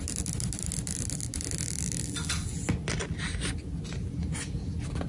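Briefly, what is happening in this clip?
Hands handling phone packaging.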